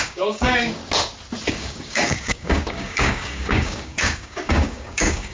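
Handclaps keeping a steady beat, about one sharp clap a second with softer ones in between. A voice is heard briefly about half a second in.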